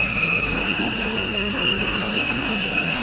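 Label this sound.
subway train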